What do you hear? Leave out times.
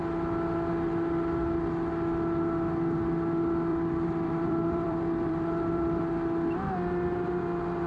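Electric motor and propeller of an AtomRC Dolphin FPV plane running at a steady high whine over a rush of air.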